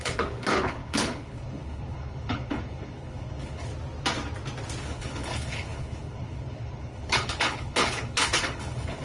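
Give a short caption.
Kitchen handling clatter over a steady low hum. A metal baking sheet knocks down onto the counter.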